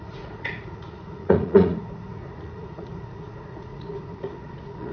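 Two dull knocks in quick succession, about one and a half seconds in, with a few faint ticks around them.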